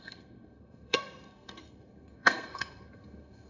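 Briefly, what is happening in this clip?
A stainless steel ladle clinking against a ceramic bowl and mugs as lemonade is ladled from the bowl into the mugs.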